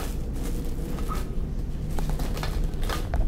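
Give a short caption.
Light handling noise: a few faint, irregular clicks and crinkles over a low steady hum.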